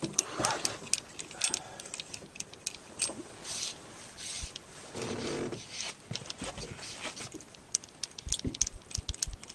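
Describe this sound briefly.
Fishing reel clicking rapidly as line is reeled in, with rustling from hands and clothing.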